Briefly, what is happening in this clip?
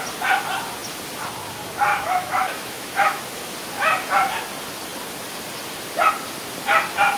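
Dog barking: about a dozen short, sharp barks in quick groups of one to three, with pauses between the groups.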